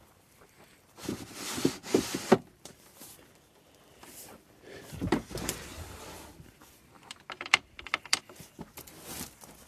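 Wooden storage drawers in an SUV's cargo area being slid open and shut, with gear knocking about inside. A run of small clicks and taps comes about two-thirds of the way in, as a metal drawer latch is worked.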